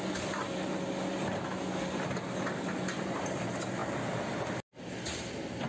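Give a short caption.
Kobelco SK200 hydraulic excavator's diesel engine running under load while the machine digs and dumps soil.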